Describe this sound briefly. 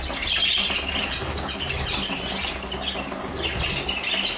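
A flock of budgerigars chirping and chattering in busy spells that swell and ease, over steady pecking and rustling as they eat seed mix from trays.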